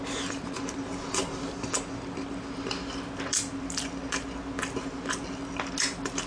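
Close-miked chewing of a mouthful of rice: soft wet mouth clicks and smacks at irregular intervals, over a faint steady hum.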